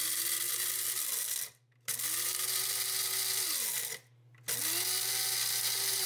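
Krups F203 electric blade grinder grinding whole coffee beans in three presses of about two seconds each. Each time the motor spins up, runs steadily, and winds down with a falling tone when released.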